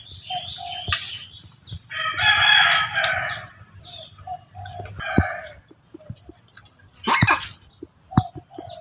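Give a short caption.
A rooster crowing.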